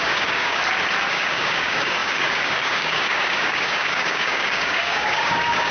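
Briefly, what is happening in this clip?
Large audience applauding steadily after an orchestral and choral performance, with a few voices calling out above the clapping now and then.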